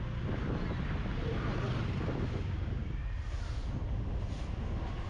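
Wind buffeting the microphone while riding a bike, a steady rough noise that doesn't let up.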